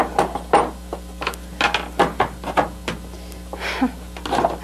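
Irregular light knocks and clicks of wooden blocks and clamps being handled and set against a wooden drawer box.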